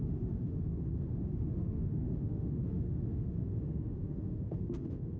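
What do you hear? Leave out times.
Airbus A330-200 cabin rumble after touchdown.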